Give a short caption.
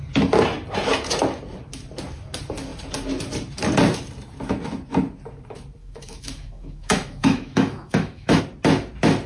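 African grey parrot knocking a clear plastic tub with its beak.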